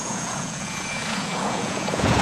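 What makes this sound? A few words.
helicopter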